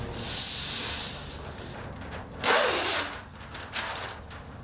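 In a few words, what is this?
spray bottle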